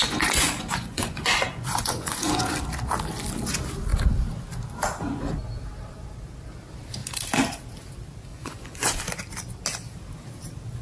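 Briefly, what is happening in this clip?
Glossy slime being squeezed, poked and pulled out of its containers by hand: irregular clicks and pops, sparse in places.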